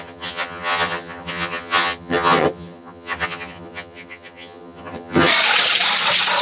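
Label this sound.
running water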